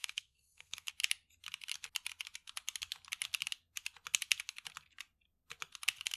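Fast typing on a mechanical keyboard fitted with Kailh Box Cream self-lubricating linear switches, with no click mechanism: a quick patter of keystrokes in runs broken by short pauses. The sound is subtle but noticeably pleasant.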